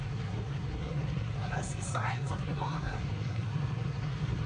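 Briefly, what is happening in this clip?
Semi truck's diesel engine droning inside the cab at highway speed, with steady tyre and road noise.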